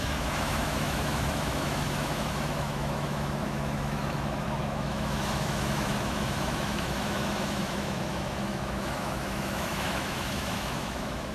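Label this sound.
helicopter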